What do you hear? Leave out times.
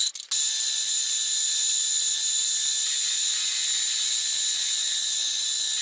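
Deckel FP1 milling machine running an end mill through a small metal part in a vise.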